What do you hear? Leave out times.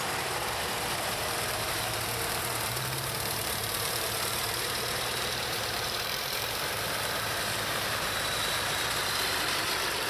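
Engines of antique farm tractors running as the tractors drive past one after another in a line.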